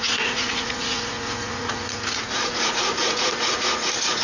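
100-grit sandpaper rubbed by hand over a teak knife handle in quick back-and-forth strokes, about three or four a second, growing plainer halfway through. A single light knock comes just after the start, and a faint steady hum runs underneath.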